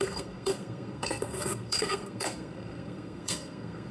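Stainless steel container knocking against the rim of a steel mixer-grinder jar as leftover rice is tipped out into it. There are about seven sharp metallic taps, irregular and roughly half a second apart, with a longer gap before the last one.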